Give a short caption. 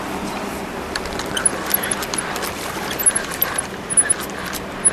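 Steady wind and water noise around an angler standing in shallow water, with a faint low hum and scattered light ticks and clicks.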